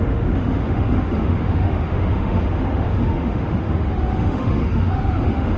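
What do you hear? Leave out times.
Train running along the rails, a steady loud rumble of wheels and running gear.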